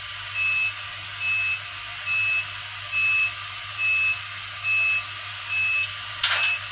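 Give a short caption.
Sound decoder of a Fleischmann N-scale ICE-T model playing the door-closing warning.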